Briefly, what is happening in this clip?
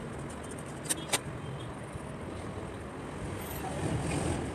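Graphite pencil strokes on sketchbook paper over a steady low background noise.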